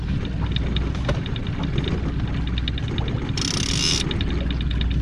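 Outboard motor running steadily at trolling speed, with a fast run of light mechanical ticks over it and a brief hiss about three and a half seconds in.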